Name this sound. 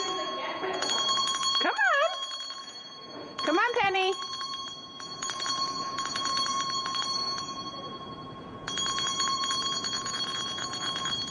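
bell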